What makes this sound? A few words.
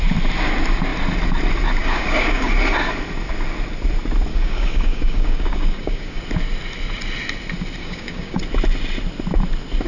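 snowboard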